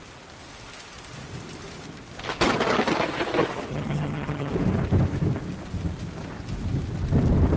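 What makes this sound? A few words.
thunderstorm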